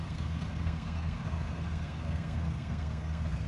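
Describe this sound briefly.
Rice combine harvester's engine running at a steady low drone while it cuts and threshes rice.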